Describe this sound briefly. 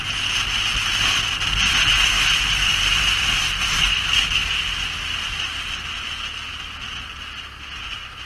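Motorcycle riding at a steady speed: a steady engine hum under loud rushing wind noise.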